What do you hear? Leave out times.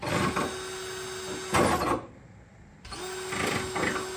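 Cordless drill drilling holes through the Jeep's sheet-metal floor for the fuel lines: spells of rough, chattering cutting as the bit bites.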